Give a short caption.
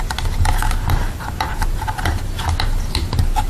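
Fingernails tapping and scratching on a hard, ridged plastic water bottle: quick, irregular clicks mixed with short stretches of scratching.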